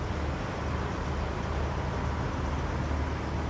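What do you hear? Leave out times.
Peterbilt big-rig diesel engine idling steadily, an even low hum.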